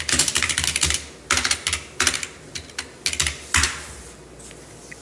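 Typing on a computer keyboard: an uneven run of keystrokes that ends with one harder stroke nearly four seconds in.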